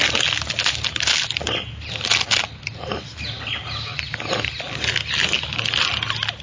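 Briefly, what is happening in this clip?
Rhesus macaques moving about on dry leaves and twigs.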